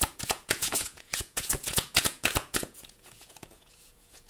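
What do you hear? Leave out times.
A hand-held deck of cards being shuffled.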